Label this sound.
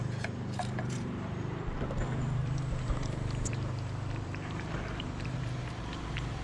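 cat food can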